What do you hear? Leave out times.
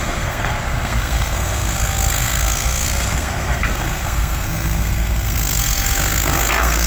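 Caterpillar hydraulic excavator's diesel engine running steadily as it digs through a pile of sand and dirt and swings its bucket, with several separate clanks and knocks from the bucket and boom. There is a brief squeal late on.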